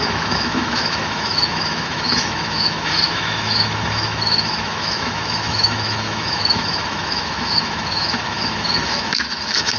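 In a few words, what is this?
insect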